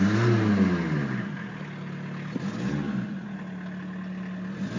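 1981 Volkswagen Rabbit pickup's 1.6-litre diesel engine idling, heard from inside the cab, revved up and let fall back to idle twice, with a third rev starting near the end.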